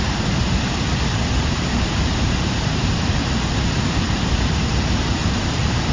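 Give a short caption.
Steady, even rush of a small waterfall and the flowing river water around it.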